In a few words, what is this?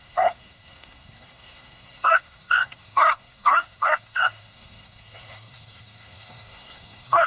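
dog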